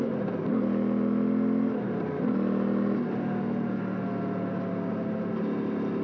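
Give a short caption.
Suzuki V-Strom 800DE's 776 cc parallel-twin engine and exhaust under way.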